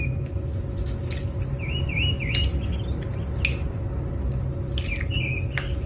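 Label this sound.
bird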